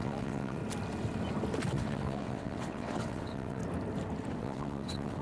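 Rowboat being rowed on open water: water lapping and splashing around the hull, with a few light knocks and a short high chirp about every second and a half in time with the oar strokes.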